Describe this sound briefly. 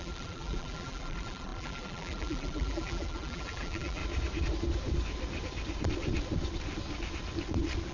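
Emery paper rubbed by hand on a small electric motor's drive shaft, scratching and clicking faintly, over a steady low machine hum.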